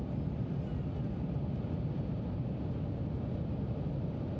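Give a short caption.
Cabin running noise of a JR West 700 series Shinkansen at speed: a steady low rumble and rush.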